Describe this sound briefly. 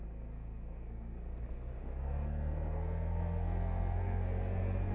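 Piaggio BV 350 scooter's single-cylinder four-stroke engine idling at a stop.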